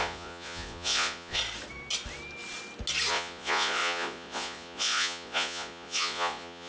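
A wooden spoon stirring raw catfish pieces and sugar in a pot, with repeated wet scraping strokes against the pot at roughly one to two a second. The heat is off, so there is no sizzle.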